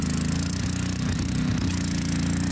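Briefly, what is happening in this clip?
Engine of a six-wheeled Craftsman garden tractor running steadily under load as it climbs a snowy slope, with a continuous crackling rattle over it.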